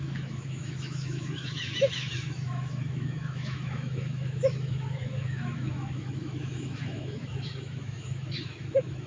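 White-eared brown doves giving short low hoots, three in all a few seconds apart, over faint high chirps of small birds and a steady low hum.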